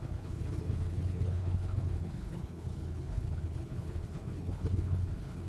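Car running slowly in traffic, heard from inside the cabin: a steady low rumble of engine and road noise with a faint, slowly drifting engine tone.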